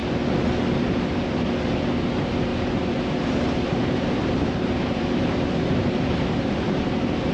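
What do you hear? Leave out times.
A car driving along an open road: a steady engine hum under a rush of road and wind noise, with wind buffeting the microphone.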